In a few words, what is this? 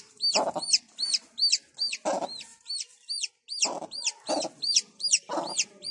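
chickens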